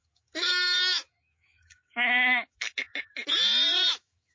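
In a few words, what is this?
lamb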